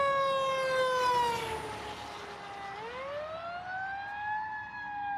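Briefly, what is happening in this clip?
Fire engine passing with its siren wailing.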